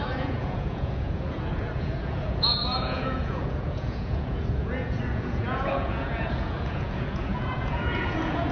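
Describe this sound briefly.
Crowd noise in a school gymnasium: many voices talking and calling out.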